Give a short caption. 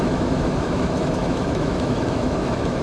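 Car engine drone and tyre and road noise heard from inside the cabin while cruising at highway speed.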